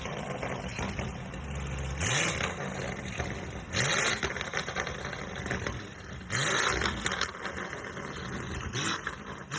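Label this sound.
car exhaust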